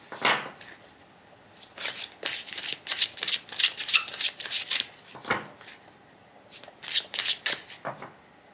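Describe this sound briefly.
A deck of Lenormand cards being shuffled by hand.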